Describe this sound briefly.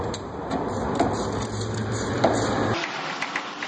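Scattered light clicks and ticks from a long socket extension being worked on a spark plug in the engine's plug well.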